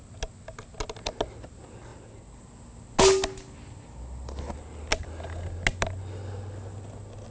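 Unsuppressed Benjamin Maximus .177 pre-charged pneumatic air rifle firing a single shot about three seconds in: one sharp crack with a brief ring after it. A few light clicks come before the shot and three sharper clicks a couple of seconds after it.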